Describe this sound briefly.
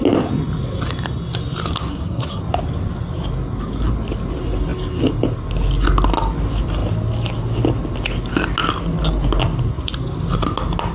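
Biting and chewing broken pieces of fired clay diya lamps: a string of sharp, irregular crunches.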